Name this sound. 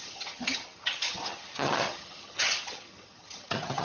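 handling noise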